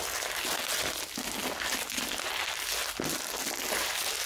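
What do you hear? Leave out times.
Fluffy slime made of clear glue and hair foam being kneaded and squeezed by hand, giving a dense, continuous crackling.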